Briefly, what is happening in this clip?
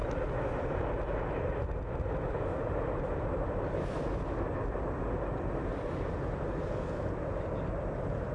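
Freight train rolling away along the track: a steady low rumble with no clear clicks or horn.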